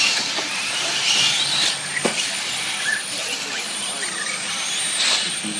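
Electric radio-controlled short course trucks racing on the track, their motors whining, with one quick rising rev about two seconds in.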